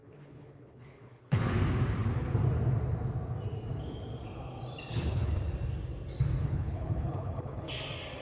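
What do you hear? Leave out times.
Indoor volleyball rally in a sports hall: the ball being struck and bouncing, and sneakers squeaking on the court floor, echoing in the hall.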